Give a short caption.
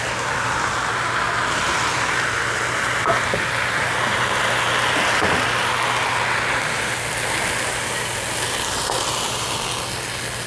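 Shredded potato stir-fry sizzling in a wok, with a few sharp clicks of a wooden spatula; the sizzle fades out.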